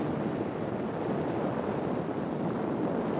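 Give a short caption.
Steady rush of wind and slipstream over the microphone in a de Havilland Tiger Moth's open cockpit as the biplane sideslips down on final approach.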